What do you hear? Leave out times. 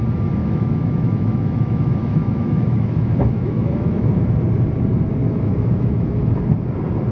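Steady roar inside the cabin of a Boeing 777-300ER descending on approach, from its GE90-115B engines and the airflow.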